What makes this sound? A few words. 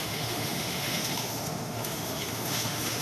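pouring water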